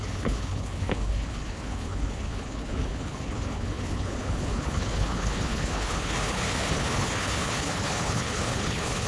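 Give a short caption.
Stream water rushing over a small stone weir, with wind buffeting the microphone as a low rumble.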